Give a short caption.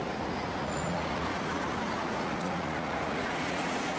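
Road traffic on a busy city street.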